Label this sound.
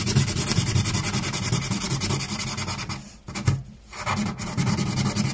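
crayon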